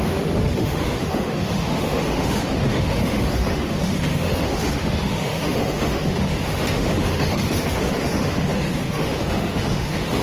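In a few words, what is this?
freight train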